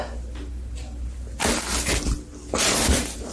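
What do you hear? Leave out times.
A woman's short breathy bursts through the nose and mouth.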